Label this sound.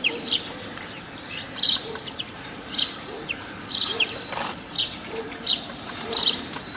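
songbird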